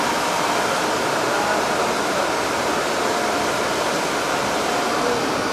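Steady, loud rushing hiss of a grilled-eel production line at work: the grilling machine running as glazed eel fillets travel on its wire-mesh conveyor belts.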